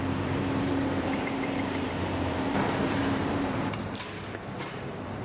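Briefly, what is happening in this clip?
Metal clanks and knocks as a fairground ride is taken apart.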